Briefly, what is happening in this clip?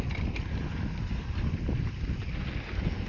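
Wind buffeting the microphone over the rolling noise of mountain bike tyres on a dirt trail, with scattered clicks and rattles from the bike.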